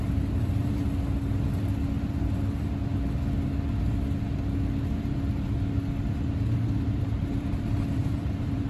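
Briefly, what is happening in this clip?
Boeing 787-8's Rolls-Royce Trent 1000 turbofan engines at climb thrust, heard inside the cabin: a steady roar with a low rumble and a constant hum.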